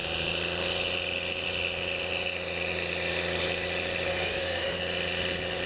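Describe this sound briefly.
Caterpillar Challenger 765B rubber-tracked tractor's diesel engine running steadily under heavy load while pulling a seven-furrow plough through the soil, a constant drone with no change in speed.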